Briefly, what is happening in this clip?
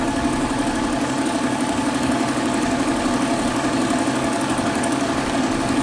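Melco EMC 10/4T multi-head commercial embroidery machine running, its needle heads stitching with a fast, steady mechanical rhythm.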